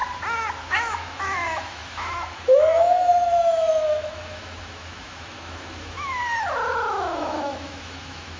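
French bulldog puppy vocalising: a run of short whimpering yelps, then, about two and a half seconds in, a long howl that rises and holds. Near the end comes a long whine falling in pitch.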